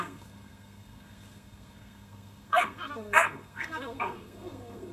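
American Bully puppies barking and yelping as they play-fight: one sharp bark at the very start, then after a pause a quick run of about five barks and yelps, each dropping in pitch.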